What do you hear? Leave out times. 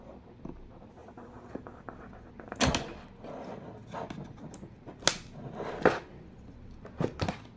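Handling noise from a black frame display case with clear film: irregular clicks and knocks against a cardboard box.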